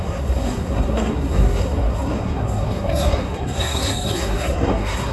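Theme park passenger train running along its track, heard from aboard: a steady rumble of the wheels and cars, with a brief faint squeal from the wheels a little past the middle.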